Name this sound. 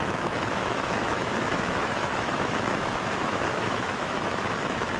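rain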